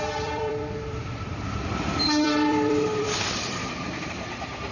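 Diesel locomotive passing with two horn blasts over the rumble of the train. The first blast is already sounding and ends about a second in; the second, about a second long, starts a little after two seconds in and is followed by a short hiss.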